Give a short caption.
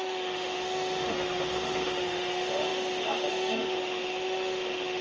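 Electric hand mixer running steadily, its beaters whisking thick mayonnaise in a plastic tub: an even motor whine holding one pitch.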